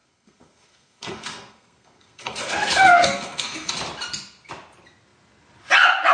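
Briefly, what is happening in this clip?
Dog barking from inside a plastic travel crate in repeated bursts.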